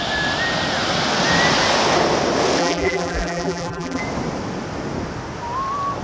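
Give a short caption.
Ocean surf washing onto the beach, with wind buffeting the microphone.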